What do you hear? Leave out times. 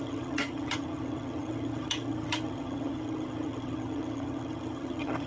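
Sharp plastic clicks and knocks from hands handling a wall-mountable CD player, its disc and its remote, scattered over a steady low hum.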